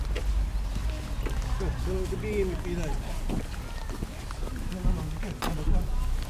Via Vintler, Bolzano BZ, Italia - 26.10.19 - dopo una rissa al parco Vintola
Parco davanti al Centro Giovani Vintola 18: un uomo interviene a sedare una rissa tra due ragazzi.
registrato Massimo Carozzi
TAA, Italia, 26 October 2019, 14:00